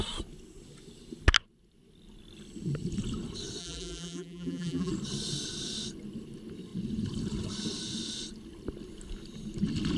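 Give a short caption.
Scuba diver breathing through a regulator underwater: hissing inhalations alternate with bubbling exhalations from the exhaust valve in a slow, repeating cycle. A few sharp knocks are heard.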